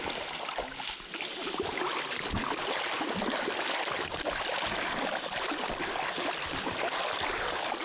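Shallow river water sloshing and lapping around a wading angler's legs, with irregular small splashes and knocks close to the microphone.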